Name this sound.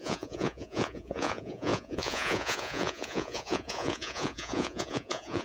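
ice chewing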